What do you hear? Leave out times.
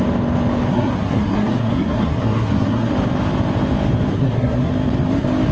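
Kawasaki Ninja 400's parallel-twin engine running at a steady highway cruise.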